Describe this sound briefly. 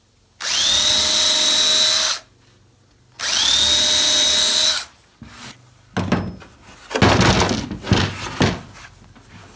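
Power drill pre-drilling nail holes through the spruce finger joints of a box, so the wood is less likely to crack. It makes four short runs.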